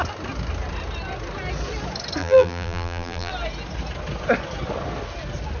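Busy street ambience: a steady low rumble of vehicle engines, with scattered voices and laughter over it, one briefly loud about halfway through.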